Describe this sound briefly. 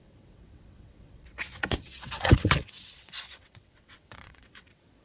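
Thick matte cardstock oracle cards sliding and rustling against each other as they are moved from the front of the hand-held deck to the back.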